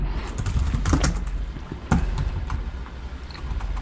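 Typing on a computer keyboard: faint, irregular keystrokes as a line of code is entered.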